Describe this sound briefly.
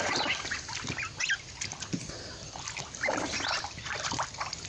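Young ducks and geese splashing and dabbling in a shallow tarp-lined pool, with small splashes and water sloshing throughout.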